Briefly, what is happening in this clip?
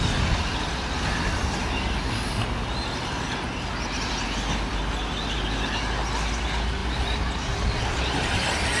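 Electric 1/10-scale 2wd short-course RC trucks racing on a dirt track, their motors and tyres making a whirring hiss that swells and fades as they pass.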